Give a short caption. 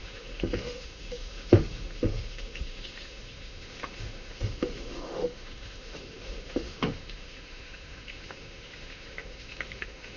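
Prawns, onion and garlic sizzling in hot oil in a wok.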